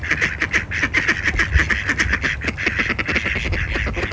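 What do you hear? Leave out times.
Ducks quacking.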